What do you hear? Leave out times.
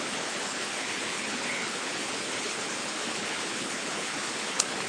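Steady rain falling on the forest's leaves and undergrowth, a constant even hiss. A few faint taps sit over it, with one sharp click late on.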